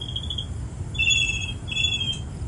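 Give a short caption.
Birds singing: a long series of varied chirps and rapid trills, one short phrase after another with brief gaps.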